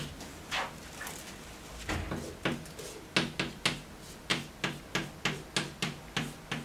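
Chalk writing on a blackboard: a quick run of short, sharp taps and scratches as characters are written, about two or three strokes a second through the second half. A dull thump comes a little over one and a half seconds in.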